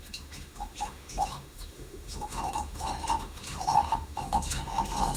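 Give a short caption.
Juice poured from a one-litre carton into a stemmed glass: a faint trickle of liquid into the glass.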